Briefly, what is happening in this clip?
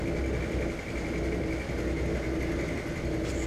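A steady machine-like hum with a faint constant whine over it, and a few soft ticks now and then.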